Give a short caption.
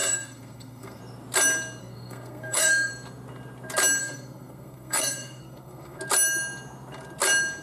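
A car passes close by.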